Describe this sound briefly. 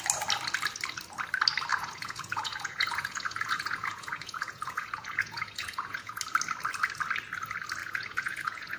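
Soaking water drained off soaked whole masoor lentils, falling in a thin stream into a steel bowl with small splashes and drips.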